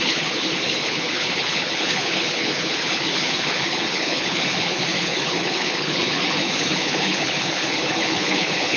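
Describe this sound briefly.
Cable extrusion line running: a steady, dense mechanical noise from its motors and drives, with a few faint steady hums.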